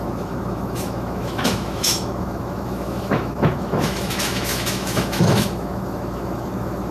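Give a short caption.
Scattered knocks and rustling of items being handled, moved and set down on a table.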